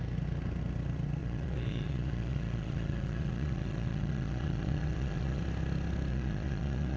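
Motorcycle engine running steadily while riding, heard from on the moving bike: an even, unchanging low engine note.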